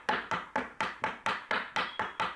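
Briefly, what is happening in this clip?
Pencil point stabbed rapidly onto a tabletop between spread fingers in the knife game: fast runs of sharp taps, broken by short pauses.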